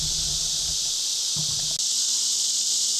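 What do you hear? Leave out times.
A steady, high-pitched chorus of insects.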